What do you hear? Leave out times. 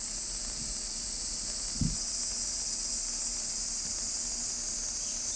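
Steady, high-pitched insect chorus with a few faint bird chirps.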